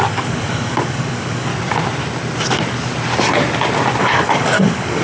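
Hot Wheels blister-pack cards being handled and pulled from a cardboard case: scattered light clicks and rustles of card and plastic packaging.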